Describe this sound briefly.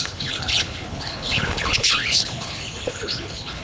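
Birds calling: scattered short chirps and clucking calls, some in quick runs.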